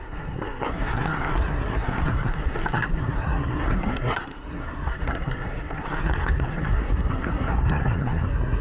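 Mountain bike descending a rough dirt trail at speed: a steady rush of wind on the microphone and tyres on dirt, with the bike rattling and scattered sharp knocks as it runs over rocks and roots.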